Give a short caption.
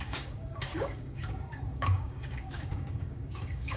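Kitchen sink sounds: water splashing and dishes and utensils clinking.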